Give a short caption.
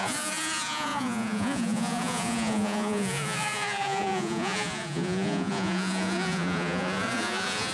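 Racing buggy engines on a dirt track revving over and over, the pitch climbing and falling as the cars accelerate and slow.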